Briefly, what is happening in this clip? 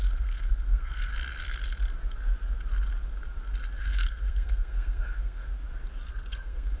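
Handling and rubbing noise on a body-worn action camera as a climber moves along a high ropes course, with irregular metallic clinks of safety carabiners and gear against the steel cable.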